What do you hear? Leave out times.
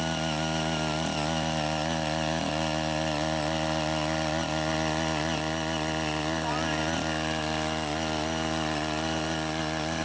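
Small petrol engine of a CY80 garden tiller running steadily under load while its rotary tines churn through untilled, grassy soil. The engine note wavers slightly.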